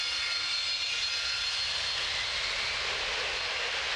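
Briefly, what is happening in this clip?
Military jet fighter's engines.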